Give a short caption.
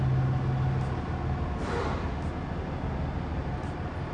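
Dodge Ram pickup's engine idling steadily.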